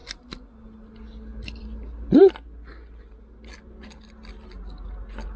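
Small sharp clicks and snaps of the broken GoPro HERO7 Black's plastic and metal parts being pried and pulled apart by hand. About two seconds in comes one short rising squeak, the loudest sound.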